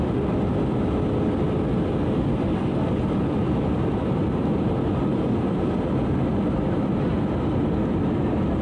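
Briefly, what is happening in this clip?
Steady jet engine and airflow noise of an Airbus A320 on approach, heard inside the passenger cabin.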